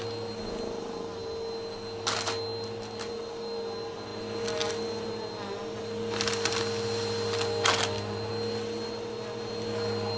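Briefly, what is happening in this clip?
Bissell upright vacuum cleaner running with a steady motor hum as it sucks crunchy debris off carpet.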